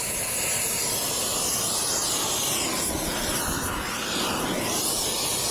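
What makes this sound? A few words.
gas hiss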